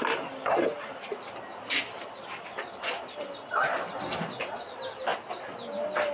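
Birds calling in the background: scattered short calls, with a sharp click a little under half a second in.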